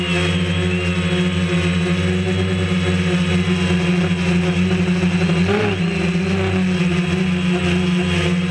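DJI Phantom quadcopter's electric motors and propellers buzzing steadily in flight, heard from the camera mounted on the drone, with a brief wobble in pitch about five and a half seconds in.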